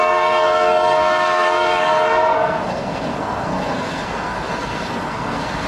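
Train horn sounding one long chord that cuts off about two and a half seconds in, then the steady noise of the train running past.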